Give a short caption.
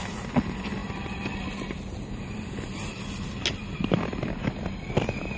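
Axial SCX10 RC scale crawler driving over crusty snow: its small electric drive motor whines faintly while the tyres crunch, with scattered sharp crackles and clicks.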